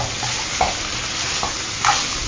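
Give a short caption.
A spoon stirring and scraping through tinda (round gourd) curry frying in a pan, working in freshly added spice powders, with a low sizzle throughout. Many sharp knocks of the spoon against the pan.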